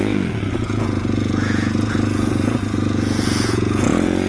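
Single-cylinder four-stroke engine of a YCF 150 SM pit bike running under throttle during a wheelie. It revs up and drops back at the start, and again about four seconds in.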